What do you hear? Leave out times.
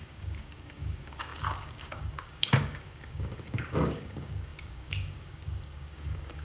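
Close-miked chewing of raw seafood: a steady rhythm of jaw movements with scattered sharp, wet clicks now and then.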